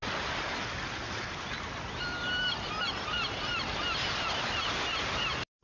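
Surf washing steadily onto a beach, with a bird giving a run of short, falling calls over it from about two seconds in. The sound cuts off suddenly near the end.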